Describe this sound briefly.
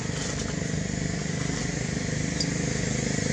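A motor vehicle's engine running steadily, growing gradually louder.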